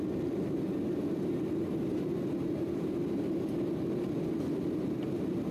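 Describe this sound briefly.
Steady drone of a Boeing 737-800's CFM56-7B turbofans and the airflow, heard inside the passenger cabin during the climb after takeoff.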